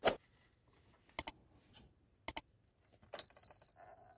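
Metal steelbook case being handled and opened: a single sharp click, then two quick double clicks about a second apart. About three seconds in comes some handling noise with a steady high-pitched tone lasting about two seconds, broken by two more clicks.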